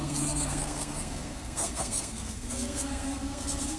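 Pen writing on ruled notebook paper: soft scratching strokes at an uneven pace as a word is handwritten.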